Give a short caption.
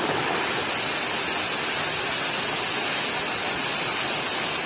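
Steady rush of heavy rain mixed with a nearby waterfall.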